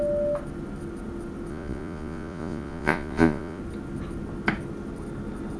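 Inside an electric train's driver's cab: a steady beep ends about half a second in, over a steady low hum, then three sharp clicks in the middle, the second the loudest.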